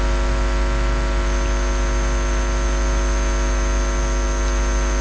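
Steady electrical hum with a faint hiss. No pressure-cooker whistle sounds.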